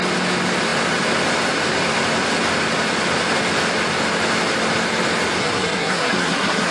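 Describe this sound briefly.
Steady road noise inside a car cruising on a motorway: engine drone with tyre and wind noise.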